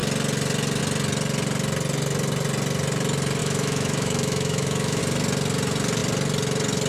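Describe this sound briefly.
Engine of a motorized outrigger boat running steadily under way, holding an unchanging pitch, with a constant rushing noise over it.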